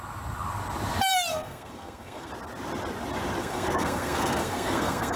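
Frecciarossa 1000 (ETR400) high-speed electric train sounding one short horn blast about a second in, the pitch dropping at its end. The train then rushes past at speed, a loud rushing wheel and air noise that swells and falls away near the end.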